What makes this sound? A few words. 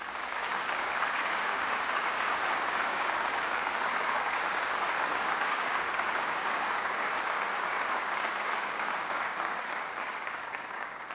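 applause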